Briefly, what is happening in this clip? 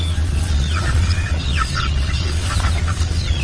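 Birds chirping: many short falling calls come and go over a steady low rumble.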